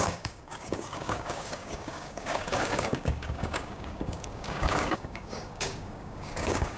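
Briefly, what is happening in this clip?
Cardboard shipping box being opened.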